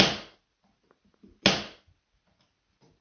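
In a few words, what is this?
light switch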